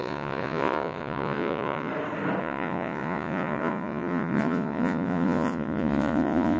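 Jet noise from an F-35 Lightning II's single F135 afterburning turbofan as the fighter flies its display overhead. It is a continuous roar that grows deeper and heavier about halfway through.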